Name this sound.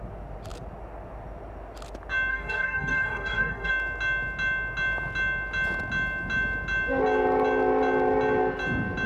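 train horn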